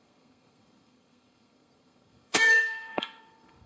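A .357 American Air Arms Slayer PCP air rifle fires once about two and a half seconds in: a sharp report with a metallic ring that fades over about a second. About two-thirds of a second later comes a short, sharp knock, the slug striking the squirrel at about 100 yards.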